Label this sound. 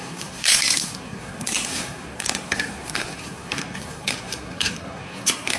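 chewing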